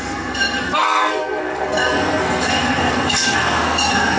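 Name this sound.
diesel locomotive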